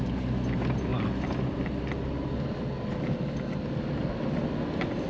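A car's engine and cabin, heard from inside while it drives over desert sand: a steady low drone with light rattling clicks, and the deepest part of the drone drops away about halfway through.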